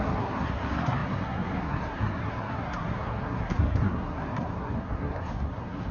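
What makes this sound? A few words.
traffic noise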